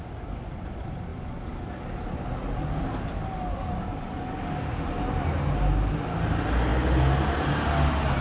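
Street traffic: a car drives past, its engine and tyre noise growing louder in the second half.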